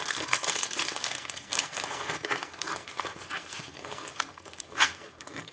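Plastic protective film on a diamond-painting canvas crinkling and rustling as it is rolled up by hand, with one sharp crackle about four and a half seconds in.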